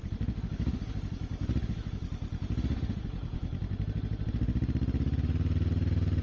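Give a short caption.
2023 Honda CL500 parallel-twin engine running through an Arrow aftermarket exhaust while riding.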